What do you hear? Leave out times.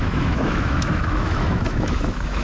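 Mountain bike ridden along a trail: wind buffeting the action camera's microphone over the rumble of tyres on dirt and roots, with the bike rattling in many sharp clicks.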